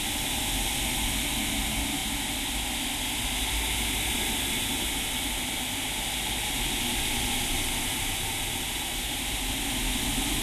Heavily processed noise
Mucking about throwing a lot of filters and effects onto white noise.